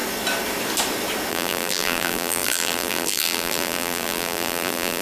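Dungeness crab shell being picked and pulled apart by hand: a handful of short, sharp cracks and clicks, the loudest near the middle.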